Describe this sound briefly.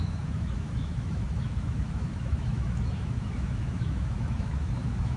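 Outdoor background of wind buffeting the microphone: a steady low rumble.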